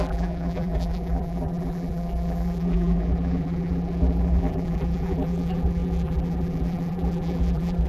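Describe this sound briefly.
Yanmar B37 mini excavator's diesel engine running steadily under hydraulic load.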